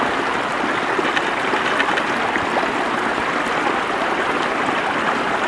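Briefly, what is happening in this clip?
Steady, even hiss of a cog-wheel railcar's running noise as it moves along the track, with no pitch, beat or sudden sounds.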